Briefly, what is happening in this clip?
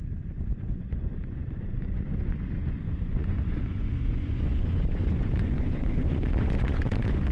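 Suzuki V-Strom motorcycle's V-twin engine accelerating out of a curve.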